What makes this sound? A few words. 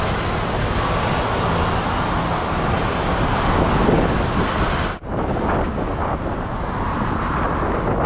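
wind and traffic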